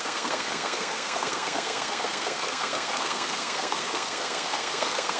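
Shallow rocky creek running steadily, a continuous faint rush of water with many small splashes and trickles.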